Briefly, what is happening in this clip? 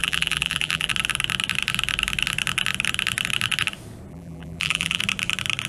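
Typing on an Obliterated75 SE mechanical keyboard with lubed Alpaca linear switches on an FR4 plate and GMK Hyperfuse keycaps: a rapid run of keystroke clacks broken by a few short pauses.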